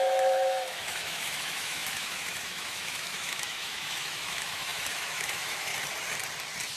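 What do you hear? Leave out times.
Lionel Polar Express model steam train pulling away and running close past on its track.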